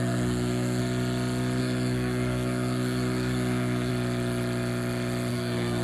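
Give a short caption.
Portable fire pump's petrol engine running steadily at high revs under load, pumping water through the hose lines to the nozzles.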